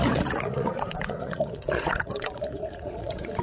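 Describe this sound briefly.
Scuba diver breathing through a regulator, heard underwater.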